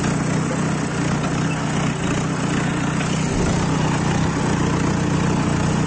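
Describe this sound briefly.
Mahindra Yuvo 585 tractor's diesel engine running steadily under load, pulling a tine cultivator through hard, dry soil.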